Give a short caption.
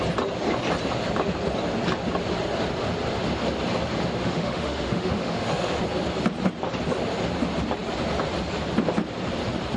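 Narrow-gauge train running along the track, heard from on board at the front: a steady loud rumble with wheels clattering over the rails.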